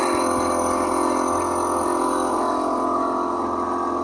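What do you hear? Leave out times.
A small Chinese-made petrol boat engine running steadily at a constant speed with an even hum.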